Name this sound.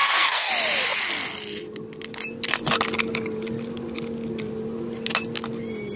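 power drill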